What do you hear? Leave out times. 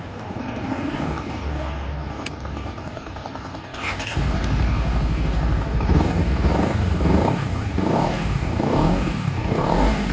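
Honda CBR250RR (MC51) parallel-twin engine running through an Akrapovič slip-on muffler. It idles.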